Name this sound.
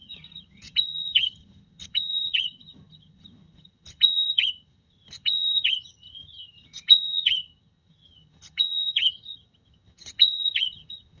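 songbird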